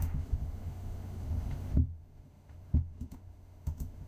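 A handful of computer mouse clicks, about five spread over a few seconds, the sharpest about halfway through, over a low rumble that drops away at that point.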